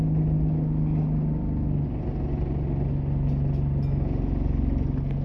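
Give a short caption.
Single-deck bus engine heard from inside the saloon: a steady idling hum.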